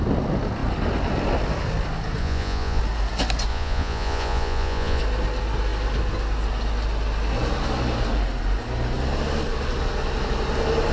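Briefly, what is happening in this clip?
MTZ-2022.3 tractor's diesel engine running steadily while towing a trailed cultivator.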